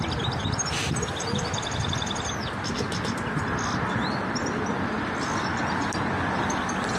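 Small wild birds chirping and twittering over a steady background rush of outdoor noise, with one short click about two-thirds of the way through.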